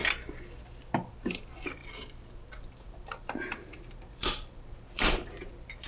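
Scattered clicks, taps and rustling of hands handling parts in a scooter's engine bay. The sharpest clicks come about four and five seconds in, with a quick double click near the end.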